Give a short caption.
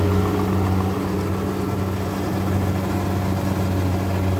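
Kubota DC60 combine harvester's V2403 four-cylinder diesel engine running steadily under load while it cuts and threshes rice. The result is a continuous low drone with a noisy mechanical layer over it.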